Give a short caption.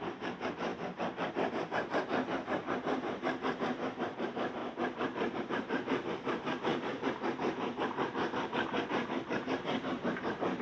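Steam locomotive.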